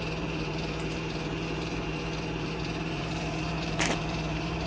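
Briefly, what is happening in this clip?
HP Officejet 6500A Plus inkjet printer starting up.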